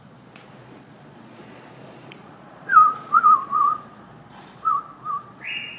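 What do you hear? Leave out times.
White-eared (Hasawi) bulbul singing.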